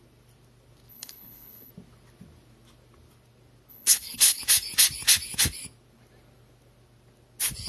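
Quick, scratchy scraping strokes of a hand tool across the bare surface of a Canon 350D CMOS image sensor, working off its colour filter array. There is a run of about seven strokes roughly three and a half seconds in, and a second run near the end.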